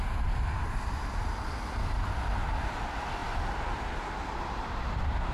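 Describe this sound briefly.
Steady city street traffic noise: the low rumble of passing vehicles.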